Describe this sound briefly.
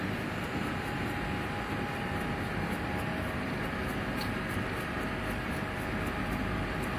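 Steady mechanical background noise, like a running machine or ventilation, with a faint high whine that comes and goes and a few faint clicks.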